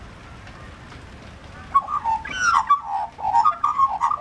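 Australian magpie calling: a warbling, bending call that starts about one and a half seconds in and runs for over two seconds, over a steady hiss of rain.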